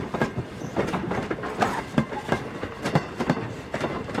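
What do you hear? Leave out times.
Passenger coaches rolling past close by, their wheels clicking over the rail joints.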